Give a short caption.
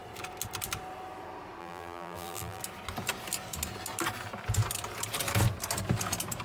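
Mechanical keyboard with blue switches.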